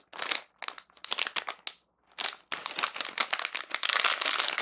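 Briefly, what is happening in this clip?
Crinkly plastic snack wrappers being handled and squeezed.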